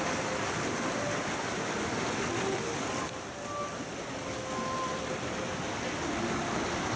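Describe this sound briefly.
Steady rushing of a rocky mountain stream.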